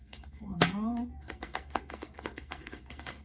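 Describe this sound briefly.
A stack of paper letter cards being shuffled by hand: a long run of quick, irregular card flicks and clicks.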